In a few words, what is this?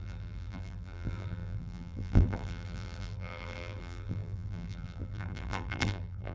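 bang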